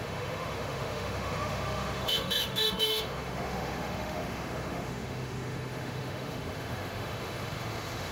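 Vintage Massey Ferguson tractor engine running steadily at low speed as the tractors pass. A horn toots four times in quick succession about two seconds in.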